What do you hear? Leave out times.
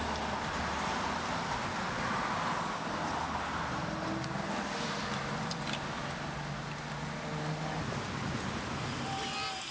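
Steady street traffic: cars passing with a low engine hum over a continuous wash of road noise.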